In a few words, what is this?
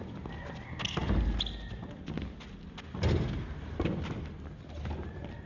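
thuds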